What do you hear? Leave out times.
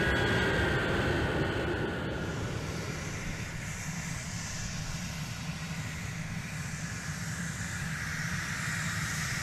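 Fixed-wing aircraft engine running steadily as the plane flies past.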